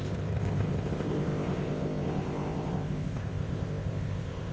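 Busy city street traffic: cars and motorcycles running past in a steady din, over a continuous low engine drone.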